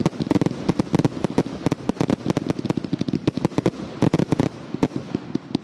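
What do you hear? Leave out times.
Fireworks crackling and popping in rapid, uneven volleys of sharp reports, with red flares burning.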